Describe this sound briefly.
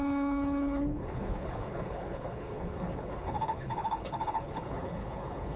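Steady road and engine rumble inside a semi truck's cab.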